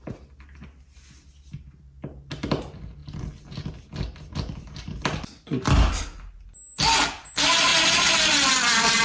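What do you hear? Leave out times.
Cordless drill driving a screw through a towel-bar mounting bracket into wood sheathing behind drywall.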